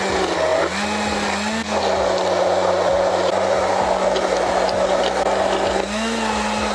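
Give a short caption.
Electric immersion (stick) blender running, puréeing canned chickpeas in their liquid. Its steady motor hum rises briefly in pitch a few times.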